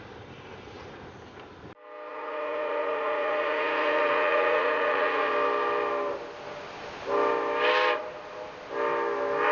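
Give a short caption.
Steam locomotive whistle blowing a long blast, two short blasts.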